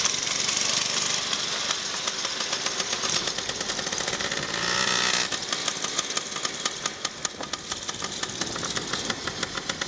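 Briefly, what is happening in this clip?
Yamaha KT100 two-stroke go-kart engine, its pitch rising and falling as it revs through the first part.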